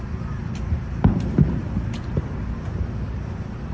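Aerial firework shells bursting at a distance: a few sharp booms, the loudest about a second in, over a low steady rumble.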